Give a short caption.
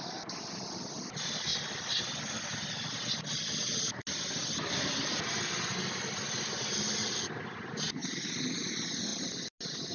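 Aerosol spray-paint cans hissing in a run of spray bursts of varying length that start and stop abruptly.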